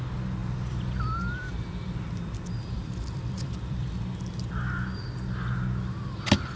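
Outdoor ambience over a steady low rumble. A brief thin rising chirp comes about a second in, then three harsh bird caws about four and a half seconds in, and a single sharp click near the end.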